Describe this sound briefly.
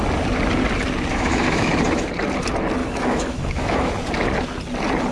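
Mountain bike riding fast down a dirt trail: tyres rolling over packed dirt, with frequent short clatters from the bike over bumps, and wind rushing over the microphone.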